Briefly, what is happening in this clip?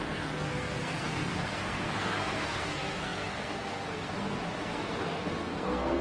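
Road traffic noise: a steady engine hum with a few engines revving and passing.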